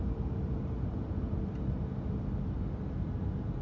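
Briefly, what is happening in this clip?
Cabin noise inside a Boeing 737-800 on final approach.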